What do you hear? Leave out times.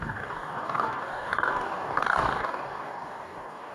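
Tuned Gilera DNA 180 scooter rolling slowly through a junction, its engine and wind noise picked up by a camera on the bike, with a few brief gusts or knocks.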